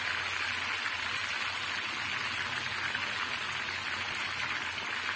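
Hot oil sizzling steadily as marinated, batter-coated meat pieces (boti) deep-fry in a pan.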